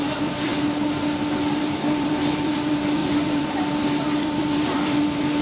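Automatic conveyor machinery in a corrugated-board factory running: a steady hum with one constant mid-pitched tone over a continuous noisy mechanical din.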